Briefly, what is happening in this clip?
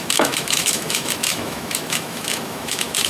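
3x3 Rubik's cube being turned fast by hand during a blindfolded solve: bursts of rapid plastic clicking and clacking, separated by short pauses as each sequence of moves is executed.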